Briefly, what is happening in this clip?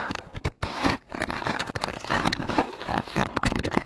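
Puppies chewing and dragging an action camera, heard as close crackling and scraping right on its microphone.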